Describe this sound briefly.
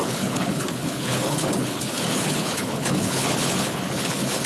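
Heavy rain pelting a car's roof and windows, heard from inside the cabin as a dense steady hiss with a few sharper clicks of hard drops.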